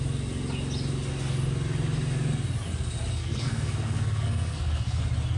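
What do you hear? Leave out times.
A low rumble throughout.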